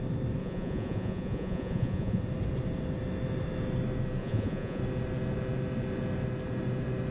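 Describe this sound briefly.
Steady cockpit noise of a Boeing 737-200 climbing out just after liftoff at takeoff thrust: a constant rumble and rush from its Pratt & Whitney JT8D engines and the airflow, with a few steady hum tones running through it.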